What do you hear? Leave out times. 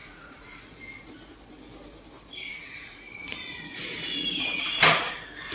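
A few knocks and clatters over a faint background.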